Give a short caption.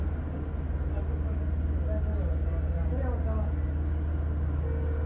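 A steady low mechanical hum, like an engine or motor running.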